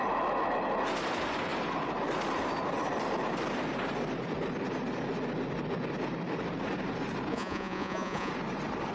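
Railway coaches rolling along the track: steady wheel-on-rail running noise that brightens about a second in, with a short knock near the end.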